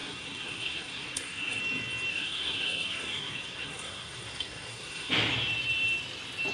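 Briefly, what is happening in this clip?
Urad dal medu vadas deep-frying in hot oil in a kadai: a steady, gentle sizzle.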